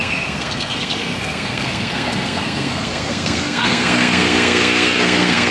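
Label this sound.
vehicle engine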